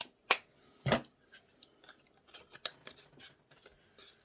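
A plastic compact eyeshadow palette being handled: a couple of sharp clicks as its lid is worked, the loudest about half a second in, and a duller knock about a second in. Then come light scrapes and taps of a small cardboard box being handled.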